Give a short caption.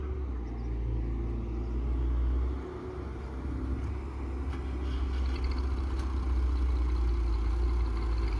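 Diesel engines running steadily: a farm tractor and a Hyundai Robex 1300W wheeled excavator.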